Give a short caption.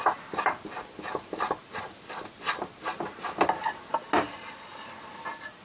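Spatula scraping thick beetroot filling out of a pot, in a run of short scrapes and taps against the pot's side.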